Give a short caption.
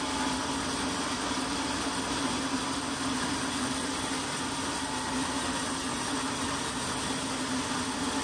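Large band sawmill's blade running through a log, cutting a long board: a steady sawing hiss with an even hum and high whine that doesn't change.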